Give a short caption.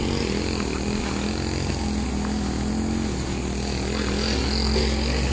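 Steady low drone of a small engine or motor running out of sight, with faint high chirping over it.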